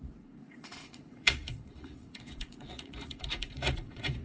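Screwdriver turning a screw into the radio's metal chassis: a run of small, irregular clicks and scrapes, loudest about one and a half seconds in and again near the end.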